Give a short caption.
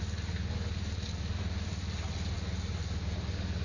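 Motorcycle engine of a tricycle running steadily while riding, with an even wash of road and rain noise.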